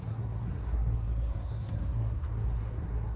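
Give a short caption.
Steady rush of river water around a wading angler, over a constant low rumble, with a couple of faint high bird chirps.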